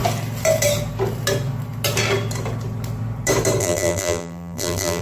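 Metal ladle stirring a watery potato-and-pea curry in a pressure cooker, clinking against the pot's sides and rim, with a quick run of about five taps about three and a half seconds in.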